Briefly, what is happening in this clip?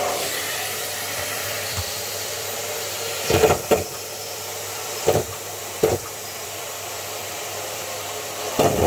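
Numatic James canister vacuum cleaner running steadily while its floor tool sucks up deflated rubber balloons. Irregular knocks and rattles.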